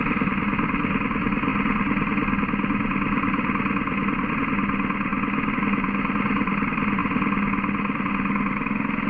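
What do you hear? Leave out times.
BMW GS motorcycle's boxer-twin engine running steadily on the road, heard from a camera mounted on the bike.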